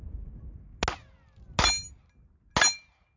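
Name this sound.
gunshots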